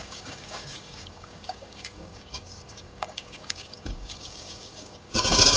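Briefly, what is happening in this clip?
Spatula stirring a thick yogurt marinade in a steel bowl: faint soft scrapes and light ticks.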